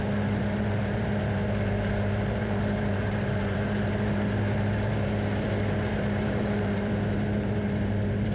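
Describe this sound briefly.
Claas Arion 530 tractor's engine and its rear-mounted Kuhn disc mower running steadily under load while cutting grass, a loud, even hum with a steady drone and no changes in pace.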